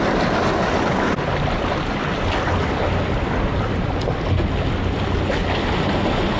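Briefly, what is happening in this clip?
Small sea waves lapping and splashing against a rock breakwater, a steady wash of water noise, with wind buffeting the microphone.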